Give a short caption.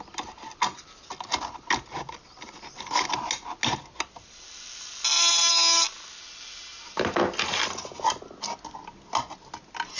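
Screwdriver unscrewing small screws from the rusty sheet-steel housing of an old emergency stop lamp, with metal parts handled and shifted: many sharp clicks, taps and short scrapes.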